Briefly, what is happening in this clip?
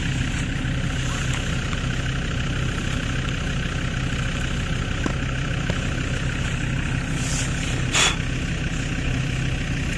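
Steady low motor hum, like an engine running in the distance.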